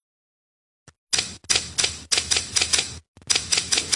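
Google Pixel 2 camera shutter sound from the phone's speaker, repeating in quick succession at about four snaps a second as pictures are taken one after another with no shutter delay. The snaps start about one and a half seconds in and pause briefly near the three-second mark.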